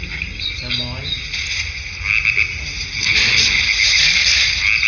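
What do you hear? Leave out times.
A recording of a frog chorus croaking, played back over loudspeakers.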